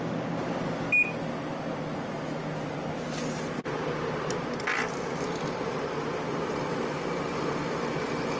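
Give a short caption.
Samsung 10,200 BTU window air conditioner switched on.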